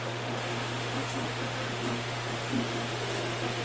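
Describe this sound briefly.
Outdoor yard ambience: a steady hiss with a steady low hum beneath it, and a few faint, short high chirps of small birds scattered through.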